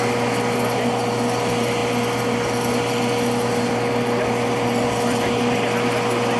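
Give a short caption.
Steady machine hum: a constant mid-pitched tone and a lower tone that pulses evenly, over a steady rushing noise.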